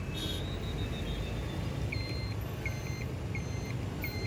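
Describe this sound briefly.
Road traffic: a vehicle engine rumbles heavily.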